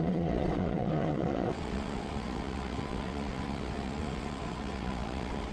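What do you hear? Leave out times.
Hanshin Railway train running, heard from inside the carriage as a steady rumbling noise of wheels on rails.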